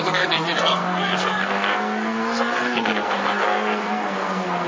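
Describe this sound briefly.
Honda Integra Type R (DC2) rally car's 1.8-litre four-cylinder VTEC engine, with a 5Zigen exhaust manifold and Fujitsubo muffler, heard from inside the cabin at full stage pace.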